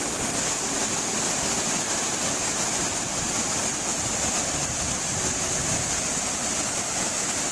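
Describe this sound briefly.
Waterfall plunging into a pool.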